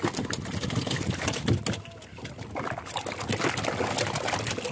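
Freshly caught fish flapping and slapping against one another in a boat's hold: irregular wet slaps and knocks.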